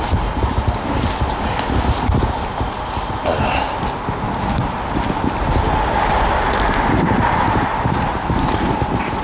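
Footsteps of a person walking on paving slabs and brick paving, an uneven run of short knocks.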